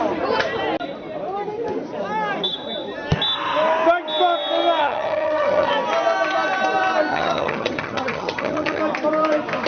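Spectators and players talking and calling out over one another at a small outdoor football ground, with a single sharp thump about three seconds in.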